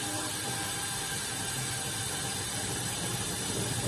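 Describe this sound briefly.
ABS core slitting machine cutting a spinning ABS plastic core tube with its saw-tooth blade: a steady hissing cutting noise over the motor.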